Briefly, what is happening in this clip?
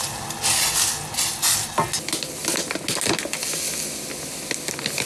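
A short hiss as orange peels are stirred in hot syrup with a wooden spatula.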